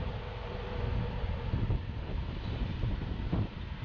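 Rock crawler's engine running under load as the rig climbs a rock ledge, with a couple of brief knocks about two and three and a half seconds in.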